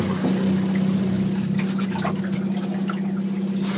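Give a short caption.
Outboard motor idling with a steady low hum, while water trickles and laps against the boat's hull, with scattered light clicks.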